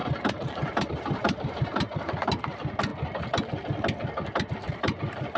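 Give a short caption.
Small engine of a motorized fishing boat running steadily, a rapid, even putter of firing pulses.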